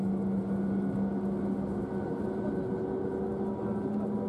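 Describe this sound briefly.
Electric trolleybus of the Tateyama Tunnel Trolleybus line running through the tunnel, heard from inside the cabin: a steady motor hum and whine over a constant rush of tyre and running noise.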